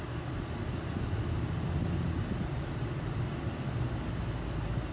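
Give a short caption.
Steady road noise and engine hum inside a moving car's cabin, a low rumble throughout.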